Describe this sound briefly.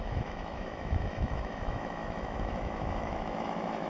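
Small RC model-airplane engine running at low throttle as the plane taxis closer, growing steadily louder.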